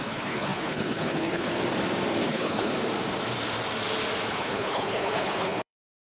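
Steady hiss of traffic on a rain-wet street, tyres swishing through water, with some wind on the microphone. The sound cuts off suddenly about five and a half seconds in.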